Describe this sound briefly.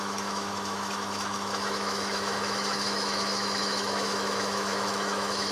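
Milling machine motor running steadily as a twist drill cuts into an aluminium cylinder head.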